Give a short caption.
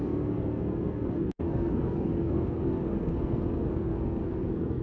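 Honda VTR250's V-twin engine running at a steady cruise, one even engine note over road and wind rumble.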